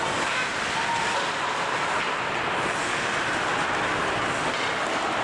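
Steady hiss and rumble of an indoor ice rink during a hockey game: skates on the ice and general arena noise, with no clear single hits.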